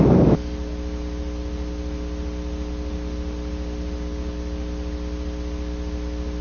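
Vehicle road noise cuts off abruptly about half a second in, leaving a steady electrical mains hum with faint hiss.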